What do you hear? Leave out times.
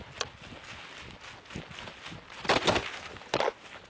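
Knocks and rustling from a camera on a dog's harness as the dog moves through forest undergrowth.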